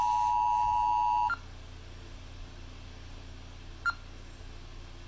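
TCL LX smartphone's emergency alert tone playing through its speaker as a preview: a steady two-pitch attention tone for about two seconds that cuts off sharply, then a single short tap click from the phone a few seconds later.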